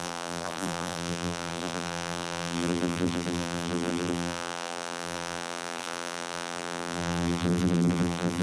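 Wind buffeting the microphone in outdoor air, swelling twice, with a few faint isolated clicks.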